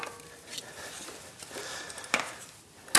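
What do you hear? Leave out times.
Handheld HTP Quick Spot II spot welder clanking against the steel shelf bracket as its tongs are set in place.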